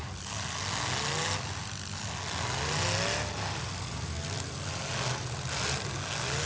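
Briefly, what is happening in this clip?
Several demolition derby trucks' engines running and revving hard over a steady low drone, their pitch rising and falling again and again, with a few sharp bangs of vehicles crashing into each other.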